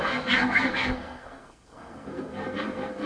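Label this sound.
file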